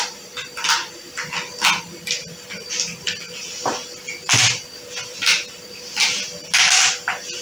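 Irregular clicks and knocks, about one or two a second, from a small homemade battery-powered robot being handled and set on a table, the loudest about halfway and near the end. A faint steady hum lies underneath.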